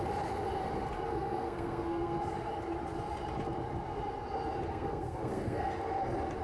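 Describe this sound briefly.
JR Yamanote Line E235-series electric commuter train running along curving track, heard from inside at the front: a steady rolling rumble with a held whining tone over it.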